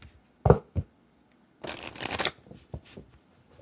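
A deck of cards being shuffled: a brief rustle of about half a second, with a few light taps around it.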